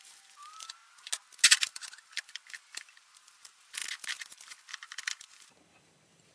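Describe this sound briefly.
Knocks, scrapes and clatter as a heavy swage block is lifted off a metal stand and set down on a wooden stump.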